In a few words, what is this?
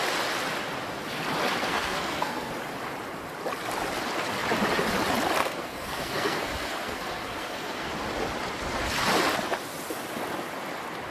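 ocean surf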